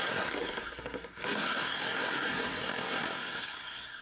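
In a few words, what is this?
power saw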